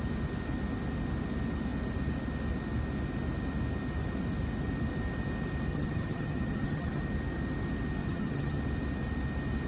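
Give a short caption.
Aircraft engine and airflow noise heard inside the cabin in flight: a loud, steady rumble with a thin, steady high whine over it.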